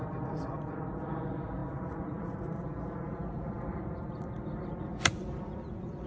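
A small engine running steadily at an even pitch, with one sharp click about five seconds in.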